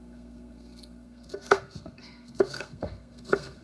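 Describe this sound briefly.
Kitchen knife chopping red bell pepper on a wooden cutting board.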